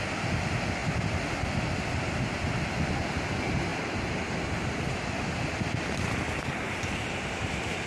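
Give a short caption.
Small surf breaking and washing up a sandy beach in a steady rush, with wind buffeting the microphone.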